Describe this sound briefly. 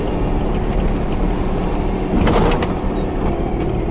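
Vehicle driving noise heard from inside the cab: steady engine and road rumble with a steady hum, and a thin high whine throughout.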